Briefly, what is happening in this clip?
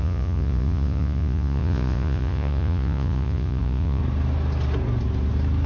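ATV engine running at low revs while crawling along a rough, muddy trail, its pitch rising and falling with the throttle. A few sharp clicks and rattles are heard now and then.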